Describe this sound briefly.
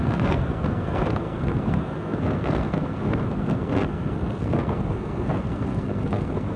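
Motorcycle engine heard from an on-board camera.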